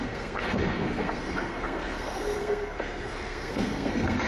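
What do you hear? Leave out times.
Indoor ice rink sound: a steady hum with scattered scrapes and knocks of goalies' skates and gear on the ice.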